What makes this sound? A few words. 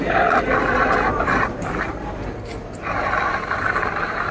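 gear motor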